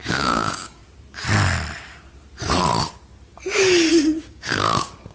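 A young boy fake-snoring in imitation of an adult: loud rasping breaths drawn in alternate with lower, softer breaths out, five in all, with a short hum on the second breath out.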